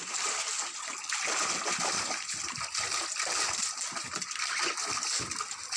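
Tibetan mastiff puppies splashing and pawing at water in a shallow plastic tub, a run of irregular splashes and sloshes.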